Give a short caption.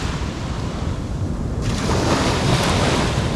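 Small ocean waves breaking and washing up a sandy beach in about four swells, over a steady low rumble of wind on the microphone.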